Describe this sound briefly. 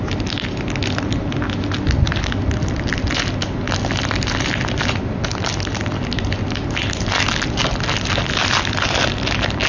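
Unboxing handling noise: scattered clicks and taps from a cardboard box being opened.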